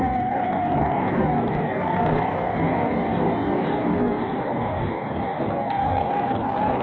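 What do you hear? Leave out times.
A field of enduro stock cars racing around an asphalt oval: many engines running hard together, loud and steady, their notes overlapping and shifting in pitch as the cars go by.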